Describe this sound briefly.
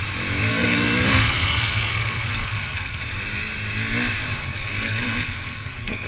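KTM 450 EXC single-cylinder four-stroke enduro bike being ridden on a dirt track, its engine revving up and down repeatedly as it accelerates and shifts. Clatter and knocks come from the bike over the bumps.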